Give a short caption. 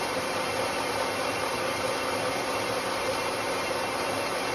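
Metal lathe running, spinning a large electric motor armature for turning its copper commutator: a steady machine hum and hiss.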